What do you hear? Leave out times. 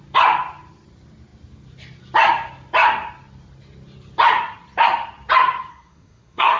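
Puppy barking over and over in short, sharp barks, mostly in quick runs of two to four with brief pauses between runs.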